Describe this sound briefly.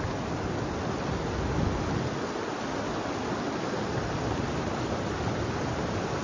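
Glacial snowmelt stream rushing steadily over a stony bed.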